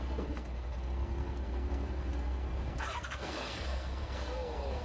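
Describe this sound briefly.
Large Kawasaki motorcycle engine idling steadily through its exhaust.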